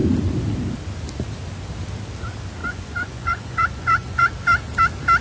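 A turkey yelping: a run of about a dozen short, evenly spaced yelps, about three a second, growing louder toward the end.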